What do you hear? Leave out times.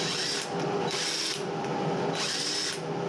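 Steady background hum.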